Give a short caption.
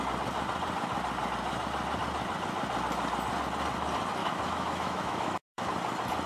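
Steady machinery noise of a mobile belt conveyor running with its engine while loading sand into a truck.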